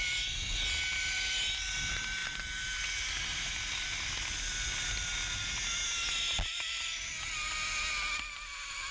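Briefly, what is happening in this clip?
Zipline trolley pulleys running along the steel cable.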